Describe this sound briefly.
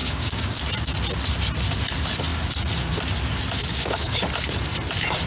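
Rubbing and scattered small clicks and scrapes of a gloved hand unscrewing the oil filter housing cap on a 3.6L Pentastar V6 by hand.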